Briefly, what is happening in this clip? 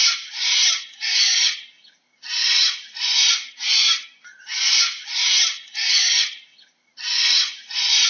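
Cockatoo screeching.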